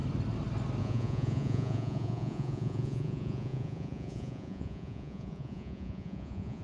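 A motor vehicle's engine running steadily, a low drone that eases off about halfway through.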